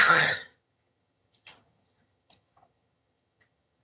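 A baby's single loud, raspy, cough-like vocal burst, about half a second long, just after the start, followed by a few faint small sounds.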